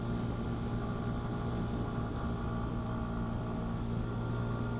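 CFMoto Papio XO-1 minibike's single-cylinder engine running at a steady pitch while the bike cruises at constant speed, with wind rush over it.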